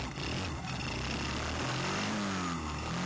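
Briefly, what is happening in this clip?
Dirt bike engine running loud and revving up and down, heard from on board.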